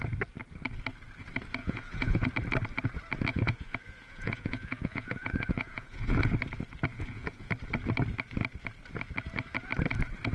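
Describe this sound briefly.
Mountain bike clattering and rattling over a rough dirt trail at speed: a rush of tyre noise on the dirt broken by frequent knocks and jolts from the frame and components.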